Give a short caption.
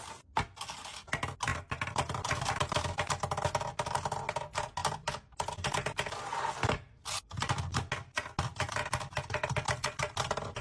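Lipstick and lip gloss tubes clicking and clattering against a clear acrylic organizer as they are set into its compartments. The taps come in quick, dense runs with a few brief pauses.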